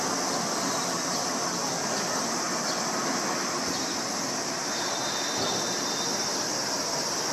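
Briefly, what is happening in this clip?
Distant jet noise from a climbing Embraer ERJ-175 airliner's twin turbofans.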